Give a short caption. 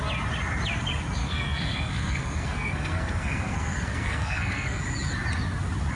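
Birds calling in the trees, crows cawing among them, in short scattered calls over a steady low rumble.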